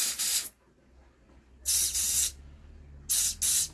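Air blown in short hissing puffs, about four, through the clogged petrol tap of an old Sachs Stamo two-stroke's fuel tank, the tap blocked with congealed old fuel.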